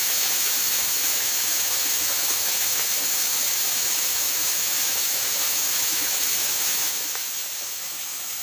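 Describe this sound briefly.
Fish frying in hot oil in a wok over a wood fire.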